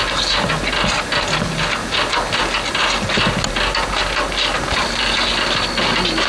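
Hereford calf sucking hard on the nipple of a plastic nursing bottle: rapid, irregular wet clicks and smacks, with one sharper click about three and a half seconds in.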